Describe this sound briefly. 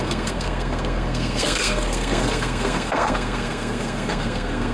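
Steady low rumble of a vehicle driving slowly off-road, heard from inside the cab.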